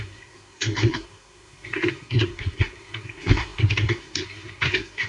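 Computer keyboard being typed on, faint, in several short runs of key presses with brief pauses between them.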